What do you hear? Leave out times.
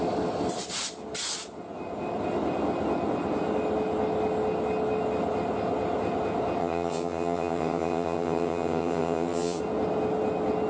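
Diesel-electric locomotive running steadily, heard up close beside its bogies, with a steady hum.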